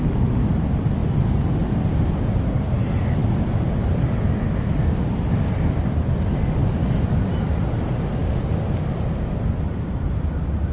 River side Pavel Wonka - Labe
inline, river, water
Severovýchod, Česko, European Union